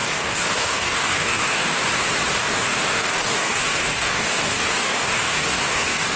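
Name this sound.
waterfall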